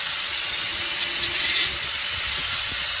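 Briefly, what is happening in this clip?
Grinder with a cutting wheel cutting into a steel bracket: a steady, high-pitched grinding hiss.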